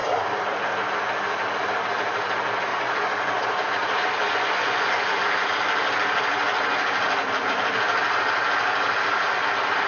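Small metal lathe switched on, its motor and drive starting suddenly just after the start and then running steadily at speed with several steady tones.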